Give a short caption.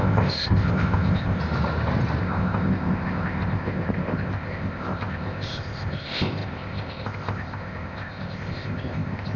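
Komatsu D155A crawler bulldozer's diesel engine running.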